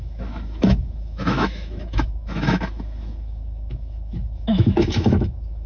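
Rustling and scraping as hair is handled and tied up close to the microphone, in several short swishes, with a sharp knock about a second in.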